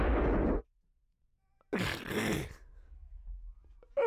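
A man bursting out laughing into a close microphone: a loud blast of breath that cuts off under a second in, then after a pause a wheezing, breathy laugh about two seconds in, and near the end a short laugh squeal sliding down in pitch.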